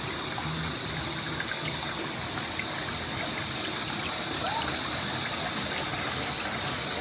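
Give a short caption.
Small rocky stream running, with night insects calling over it.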